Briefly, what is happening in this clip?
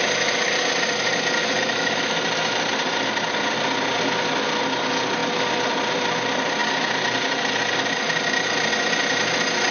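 Penagos UCBE 500 coffee pulper and demucilager running steadily as it strips the pulp and mucilage from coffee cherries: a steady hum over a dense, even mechanical noise.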